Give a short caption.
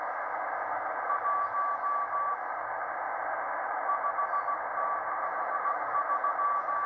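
Morse code from the M12 Russian number station, received in upper sideband on a shortwave radio: a steady mid-pitched beep keyed in dots and dashes, sending groups of random letters and numbers with short pauses between groups, over a constant band of static hiss.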